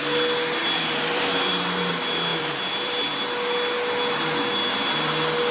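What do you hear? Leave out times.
Upright bagless vacuum cleaner running on carpet, a steady motor whine over the rush of suction, with a lower hum that rises and falls in pitch as it is worked back and forth.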